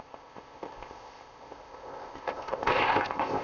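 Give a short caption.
Camping gear being handled and packed: irregular clicks, light clinks and rustling.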